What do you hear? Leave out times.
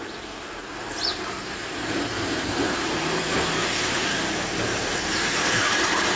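Street ambience of road traffic.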